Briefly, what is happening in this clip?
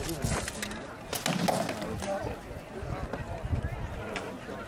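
Rattan swords striking shields and armour in SCA armoured combat: sharp thwacks and clatters coming in several irregular flurries, with spectators' voices in between.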